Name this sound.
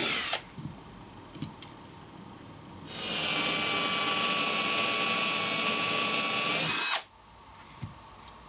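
drill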